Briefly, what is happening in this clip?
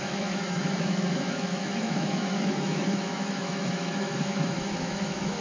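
Steady hiss and hum of a large sports hall, with faint voices in the background.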